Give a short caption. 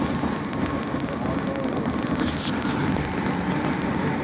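Steady road and engine noise of a car travelling along a highway, heard from inside the cabin.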